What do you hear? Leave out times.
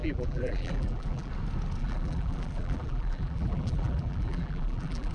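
Steady wind rumble on the microphone of a camera on a moving bicycle, with traffic going by on the road alongside.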